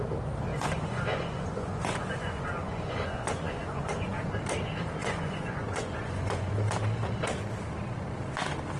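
Cox glow-plug model airplane engine, a small single-cylinder two-stroke on nitro fuel, being hand-flipped by its propeller: a sharp click with each flip, about eleven at uneven intervals. It is firing on the flips but not catching and running.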